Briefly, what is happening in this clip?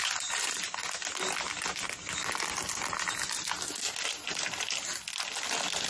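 Plastic pasta packet being handled and opened, crinkling and tearing.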